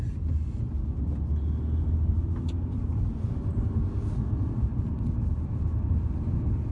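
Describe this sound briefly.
Steady low road rumble of a moving car.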